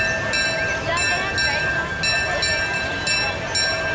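Train running, a steady rumble with a few steady tones held throughout, mixed with the murmur of a crowd.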